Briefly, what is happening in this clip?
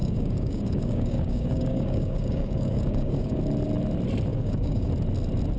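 Subaru WRX's turbocharged flat-four engine heard from inside the cabin, revving up and falling back again and again under hard driving through the course.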